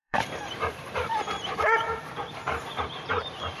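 Dog giving one short, sharp bark about two seconds in, among softer scattered sounds.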